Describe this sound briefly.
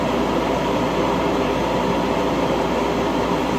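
Condenser fan of a self-contained R290 refrigeration unit running steadily, an even whir of air with a faint hum. The compressor is not running: it is stalled and waiting for its overload to reset.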